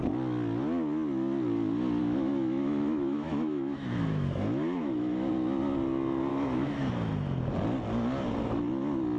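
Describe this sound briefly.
Dirt bike engine being ridden around a motocross track, its pitch climbing and dropping again and again as the throttle is opened and shut through the turns and straights. It is heard close up from a helmet-mounted camera.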